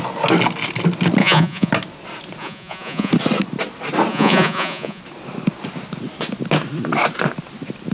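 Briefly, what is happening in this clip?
Handling noises of a plastic ice cube tray and freezer: scattered clicks, knocks, clatter and rustling as the tray is moved and slid onto a freezer shelf.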